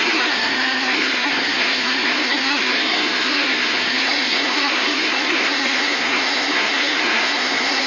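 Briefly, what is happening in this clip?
1997 Nissan 240SX's stock 2.4-litre inline-four engine running steadily, not revving, on a chassis dyno, under a steady rushing hiss.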